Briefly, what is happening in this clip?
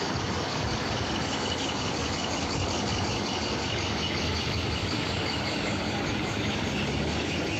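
Outdoor ambience: insects trilling in a rapid, steady pulse over a low, even hiss.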